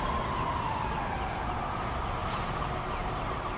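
A siren wailing, one long slow glide that peaks and then slowly falls in pitch, over a steady outdoor hiss.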